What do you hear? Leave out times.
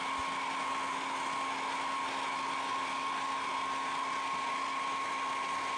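Handheld hair dryer running steadily: a constant rush of blown air with a steady high motor whine.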